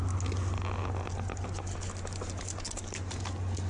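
A steady low rumble, with many short clicks and rustles of the camera brushing against clothing as its wearer walks.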